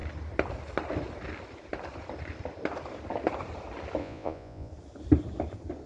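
Fireworks and firecrackers popping, many short sharp cracks at irregular intervals, the loudest one near the end.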